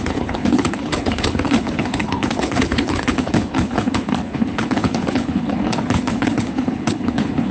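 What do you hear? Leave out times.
Aerial fireworks going off in a dense barrage.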